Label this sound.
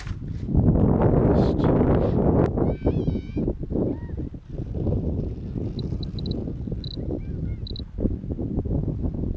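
wind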